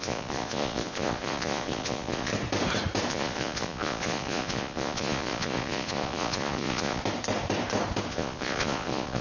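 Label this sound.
stick on bag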